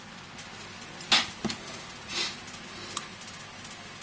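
A few sharp clicks and a light knock from small repair tools, a precision screwdriver and tweezers, handled around an opened smartphone. The loudest knock comes about one and a half seconds in, with a soft rustle shortly after.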